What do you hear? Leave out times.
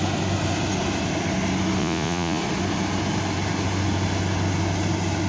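Kubota Harvest King rice combine harvester running steadily while cutting ripe rice: its diesel engine gives a constant low hum under an even mechanical whir from the cutting and threshing machinery.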